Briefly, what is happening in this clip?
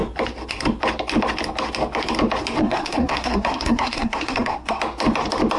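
Goodell Pratt No. 105 push drill pumped up and down.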